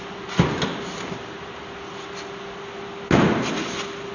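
A foam mattress being put onto a hospital bed's steel frame and perforated sheet-metal deck: a dull thump about half a second in, then a loud, sharp bang a little after three seconds in.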